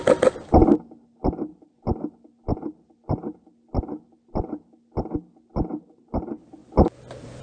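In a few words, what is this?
airsoft gun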